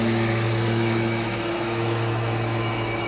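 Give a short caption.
Ryobi 80-volt battery-powered zero-turn riding mower running with its electric blade motors, giving a steady hum with a whir as the blades mulch leaves.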